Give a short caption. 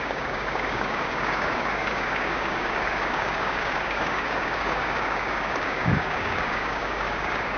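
Audience applauding steadily.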